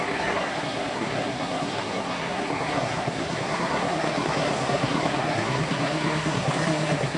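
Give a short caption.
Passenger train passing close by: the diesel locomotive's steady engine drone grows louder as it approaches.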